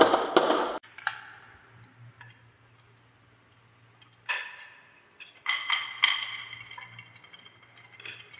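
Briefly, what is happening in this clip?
Glass marbles rolling and clattering on a wooden marble-run track and dropping into a toy dump truck's plastic bed, clinking against each other.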